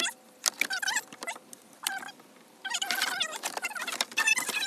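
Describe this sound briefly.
Handling noise as a transducer cable is pulled and fed through a boat's deck compartments.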